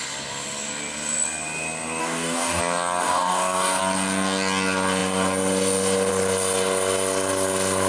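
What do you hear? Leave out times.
Cessna 208B Grand Caravan's single PT6A turboprop running with a steady high turbine whine.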